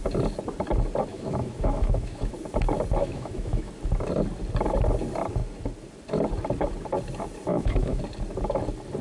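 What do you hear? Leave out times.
Kayak paddling: the paddle blade striking and pulling through the water on alternate sides in a steady rhythm, with water splashing off the blade on each stroke.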